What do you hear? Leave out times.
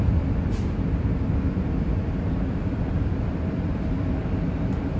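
Steady low rumble and hum of an R62A subway train standing in the station with its doors open, its equipment running.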